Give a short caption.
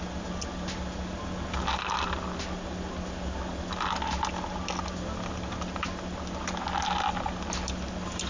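A person sipping and swallowing iced coffee from a plastic cup in several short gulps, with small clicks of the lid and cup.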